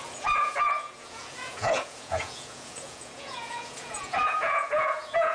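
Five-week-old Siberian husky puppies giving short, high-pitched yips and barks while play-fighting: two about half a second in, one near two seconds, then a quick run of several between four and five and a half seconds.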